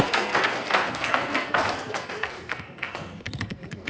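Congregation applauding, the clapping loudest at first, then thinning to scattered claps and fading away over the last couple of seconds.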